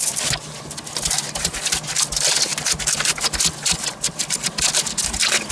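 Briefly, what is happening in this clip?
Baking paper rustling and crinkling under gloved hands as it is laid out and pressed around a ball of minced meat.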